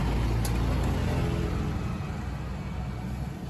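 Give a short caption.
A motor vehicle passing on the road.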